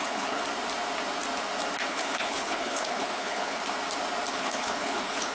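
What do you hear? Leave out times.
Sheet of origami paper being handled and folded.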